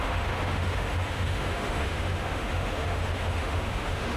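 Wind buffeting the microphone: an uneven low rumble over a steady hiss.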